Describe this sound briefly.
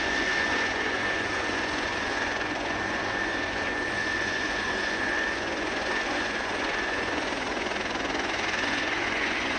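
Helicopter turbine engines running on the ground ahead of takeoff, over a broad rushing noise.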